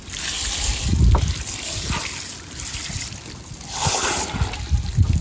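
Garden-hose spray nozzle rinsing out a gutted chicken, water spraying in two bursts: a longer one near the start and a short one about three and a half seconds in. A few low thumps, the sharpest near the end.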